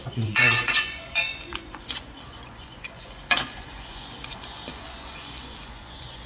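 Tableware clinking: a cluster of sharp clinks with brief ringing about half a second in, another clink soon after and one more about three and a half seconds in, then only faint light ticks.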